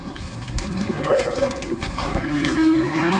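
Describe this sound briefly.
Several weaned calves bawling, their calls overlapping.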